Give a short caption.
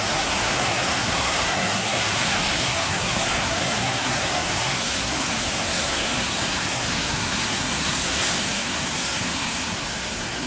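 High surf breaking and whitewater rushing over a rocky shore.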